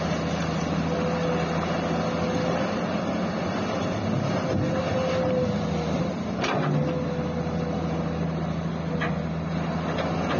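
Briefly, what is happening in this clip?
Komatsu crawler excavator's diesel engine running steadily while it digs gravel from a riverbed, with about eight sharp knocks spread through as the bucket works among the stones.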